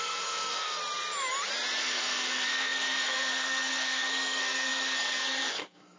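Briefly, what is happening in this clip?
Cordless drill drilling a nail hole through a cedar shingle at the corner. The motor whines steadily.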